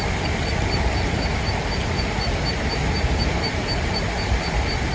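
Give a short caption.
Outdoor river ambience: a steady low rumble like wind and moving water on the microphone.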